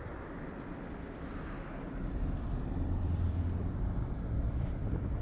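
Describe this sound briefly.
Wind rushing over the microphone from a moving minibus, with its engine and road noise underneath.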